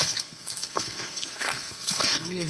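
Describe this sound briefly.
Footsteps on dry leaf litter and twigs: irregular crackles and snaps as people push through undergrowth.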